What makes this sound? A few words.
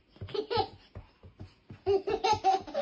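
laughter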